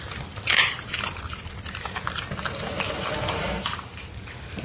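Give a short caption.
A cocker spaniel crunching and chewing a raw carrot.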